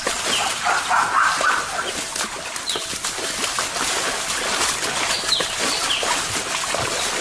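Short, high, falling chirping animal calls at scattered intervals over steady outdoor background noise.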